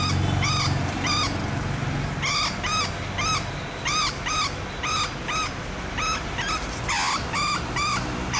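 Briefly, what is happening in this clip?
A trapped rat squeaking in distress inside a metal cage trap.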